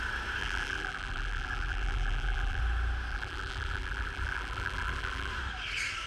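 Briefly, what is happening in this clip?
Go-kart engine heard from on board while lapping, its pitch rising and falling again and again as it accelerates out of corners and lifts into them, over a steady high whine and a heavy low rumble.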